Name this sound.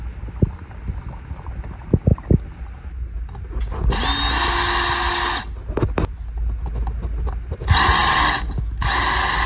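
machine tools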